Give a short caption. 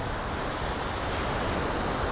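Ocean surf breaking and washing over rocks below, a continuous loud rush of water. A bigger wave breaks late on, and the hiss swells with its spray.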